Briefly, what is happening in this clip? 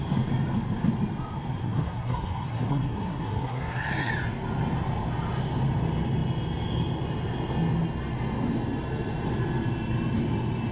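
Bombardier M5000 Manchester Metrolink tram running at speed, heard from inside the car.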